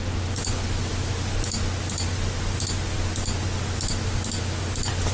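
Computer mouse clicking: about eight faint, sharp clicks at an uneven pace, as buttons on an on-screen calculator are clicked, over a low steady hum.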